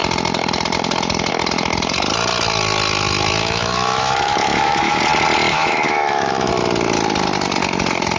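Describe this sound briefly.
TVS 50 moped's 50cc two-stroke single-cylinder engine running loud with its silencer removed, exhaust blasting straight out of the bare port.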